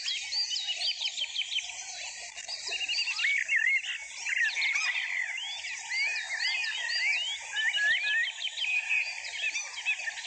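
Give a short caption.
A dense chorus of many small songbirds twittering and chirping, with quick rising and falling call notes overlapping one another without a break.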